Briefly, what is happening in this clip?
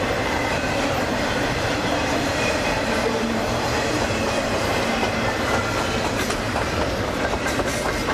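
Double-stack intermodal well cars rolling past at speed: the steady rumble and clatter of steel wheels on the rails, with faint squealing tones over it.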